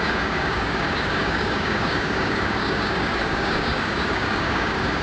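Steady running noise of a moving Class 186 electric locomotive, heard from inside the cab: wheels rolling on the rails at an even, unbroken level.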